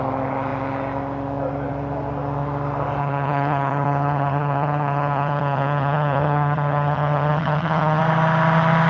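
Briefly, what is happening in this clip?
I-TEC Maverick powered-parachute flying car's engine and propeller running steadily at power.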